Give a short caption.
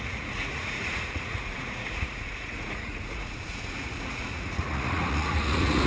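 Wind buffeting the camera microphone and water hissing under a kiteboard as it skims across the water.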